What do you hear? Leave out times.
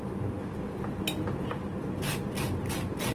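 Butter knife clicking and scraping against a ceramic butter dish and plates while butter is spread on toast: many light clicks and a few sharper knocks.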